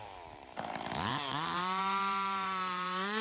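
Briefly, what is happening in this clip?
Two-stroke chainsaw running at high revs while cutting wood, its pitch sagging under load and climbing again as the cut eases.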